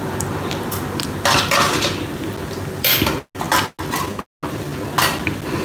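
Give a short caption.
Metal spoon clinking and scraping against a small stainless steel bowl as thick curd is spooned onto a chopped onion and tomato salad.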